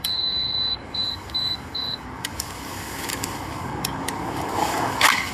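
CENTSYS photoelectric safety beam emitting its 4 kHz alignment tone, a longer beep followed by a run of short beeps that stops about two seconds in: the sign that the transmitter and receiver are aligned. A single sharp knock comes near the end.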